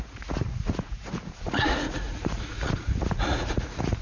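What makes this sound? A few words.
footsteps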